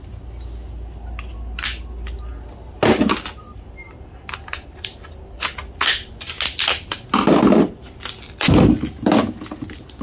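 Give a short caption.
Irregular knocks, cracks and snaps as a CRT television's deflection yoke is broken apart by hand with a screwdriver and hammer: its plastic housing and ferrite core cracking and pieces knocking on the bench.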